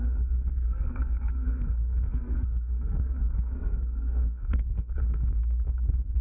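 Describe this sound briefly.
Mountain bike riding on a dirt singletrack, heard through an action camera's microphone: a steady low wind rumble on the microphone with the rattle and crunch of the bike over the trail, many small knocks throughout.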